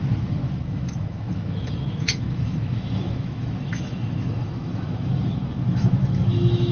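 A few light metallic clicks and clinks from small carburetor parts being handled and fitted, over a steady low rumble.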